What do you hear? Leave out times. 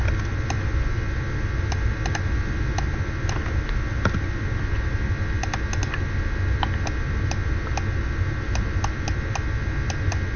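Scattered light clicks and taps from handwriting input on a computer, over a steady low hum.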